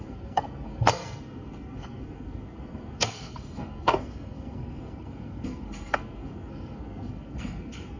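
Sharp plastic clicks and knocks from a Monda 3-in-1 waffle maker being handled, its lid worked by the rose-gold handle and lifted open. About five clicks come a second or two apart.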